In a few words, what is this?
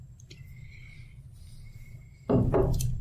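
glass jar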